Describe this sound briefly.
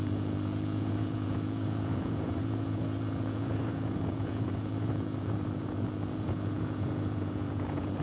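Motorcycle engine running under way, its pitch climbing slowly.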